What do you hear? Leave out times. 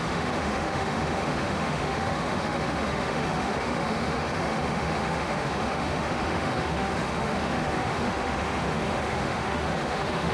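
Steady rushing noise of airflow and engines heard from inside an airliner in cruise flight.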